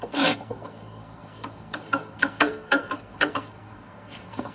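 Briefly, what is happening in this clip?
A 10-24 tap, held in a drill press and turned slowly by hand, cutting threads into an oiled hole in cast iron: a run of irregular small clicks and scraping as the tap bites.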